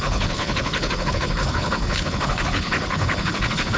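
Aussiedoodle puppy panting rapidly and steadily.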